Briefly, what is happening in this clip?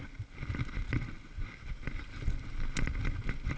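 Mountain bike riding down rough dirt singletrack: tyres rolling over dirt and rocks, with continual rattles and knocks from the bike.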